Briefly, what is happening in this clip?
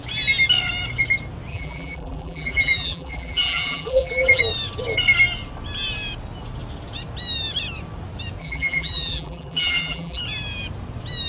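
Songbirds singing.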